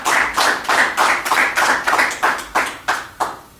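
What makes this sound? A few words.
applause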